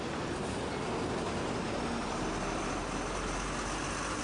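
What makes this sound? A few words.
vehicle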